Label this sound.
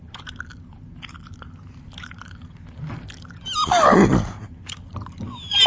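horse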